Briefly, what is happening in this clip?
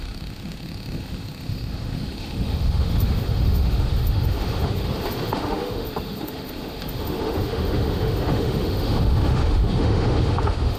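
Mountain bike riding downhill on a dirt and gravel trail: wind rushing over the camera's microphone with tyre noise and small rattles of the bike over bumps.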